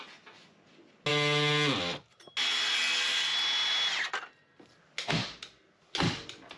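Cordless DeWalt circular saw trimming the bottom of a piece of RV slide trim. The motor spins up briefly and winds down, then cuts for about a second and a half with a steady high whine. A few sharp knocks follow near the end.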